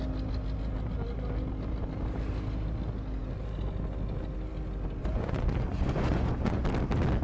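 Engine of a moving road vehicle running steadily, heard from an open-sided passenger seat. About four and a half seconds in, wind gusting on the microphone grows louder.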